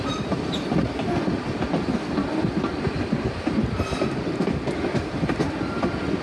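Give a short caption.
A steam-hauled heritage train's wooden passenger carriages running along the line: a steady low rumble with the wheels clicking over rail joints.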